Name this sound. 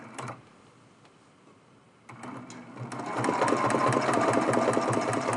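sewing machine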